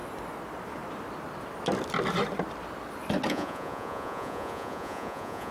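Two short bursts of clattering knocks about a second and a half apart, the first the louder, over a steady faint hiss: small hand tools being picked up and handled on a tabletop.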